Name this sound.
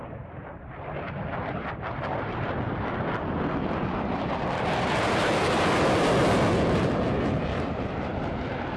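roar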